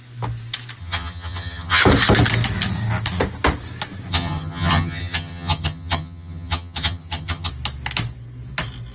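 Two Beyblade Burst spinning tops, Orpheus and Unicrest, launched into a plastic stadium with a ripcord launcher at the start, then spinning in the dish and clacking against each other in many sharp, irregular hits, with a loud clatter about two seconds in.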